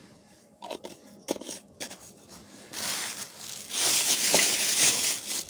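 A few sharp clicks from a small plastic box being handled, then a plastic bag rustling and crinkling close by, loudest about three and a half to five and a half seconds in.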